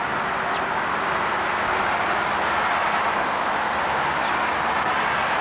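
A steady even hiss, with a few faint short high chirps from small birds.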